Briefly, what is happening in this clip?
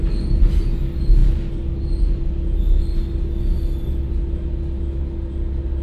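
Inside a JR Kyushu KiHa 40-8000 diesel railcar with a Komatsu SA6D125HE-1 diesel engine, running slowly and braking to a stop at a station.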